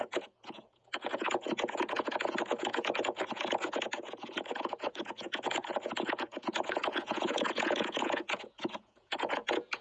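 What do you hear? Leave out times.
Fast typing on a computer keyboard: a dense, continuous run of key clicks, broken by short pauses several times.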